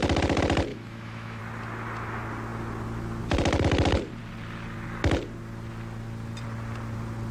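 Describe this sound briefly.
German MG 34 belt-fed machine gun firing five bursts of rapid automatic fire.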